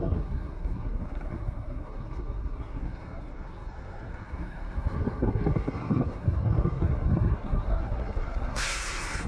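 Road traffic with trucks and a steady low rumble. About eight and a half seconds in, a short hiss of truck air brakes. A faint repeated beeping runs through the second half.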